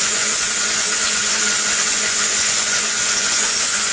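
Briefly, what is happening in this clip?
Ricco electric mixer grinder's motor running steadily with a high whine, blending chunks into liquid in its steel jar.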